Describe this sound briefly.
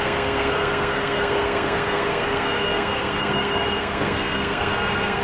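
Interior running sound of a Tokyu 8500-series commuter train car: a steady rumble and hiss with a steady electrical hum that holds one pitch throughout.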